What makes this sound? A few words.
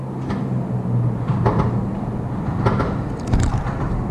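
vehicle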